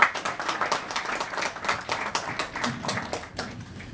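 Small audience applauding with a dense patter of hand claps that thins out and dies away near the end.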